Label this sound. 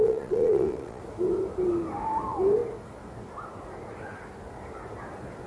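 pigeon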